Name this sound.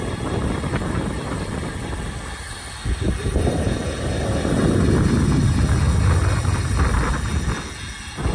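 wind noise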